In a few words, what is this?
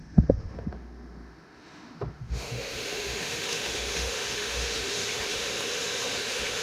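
water tap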